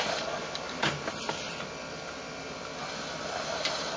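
Steady hiss with one sharp knock about a second in and a few lighter clicks after it, as a sewer inspection camera's push cable is pulled back through the drain line.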